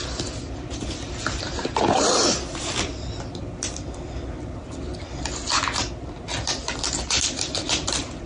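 Paper and card packaging handled by hand: soft rustling and crinkling, a louder swish about one and a half seconds in, and a cluster of small clicks and crinkles around five and a half to seven and a half seconds in as the deck is reached for.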